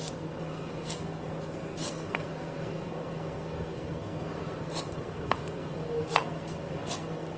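Kitchen knife slicing through lemongrass bulbs onto a wooden cutting board: short, sharp cuts at an uneven pace, roughly one a second, over a steady low hum.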